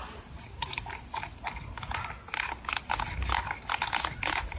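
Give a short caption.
Plastic spoon stirring white glue and water in a plastic bowl: faint, irregular clicks and scrapes of the spoon against the bowl and wet sticky stirring.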